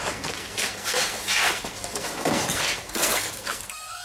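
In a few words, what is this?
tools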